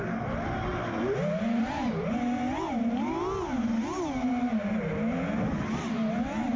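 FPV freestyle quadcopter's brushless motors and propellers whining, the pitch rising and falling over and over as the throttle is punched and eased.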